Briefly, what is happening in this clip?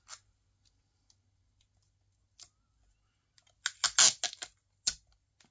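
Clear adhesive tape pulled off the roll of a desk tape dispenser and torn off on its cutter.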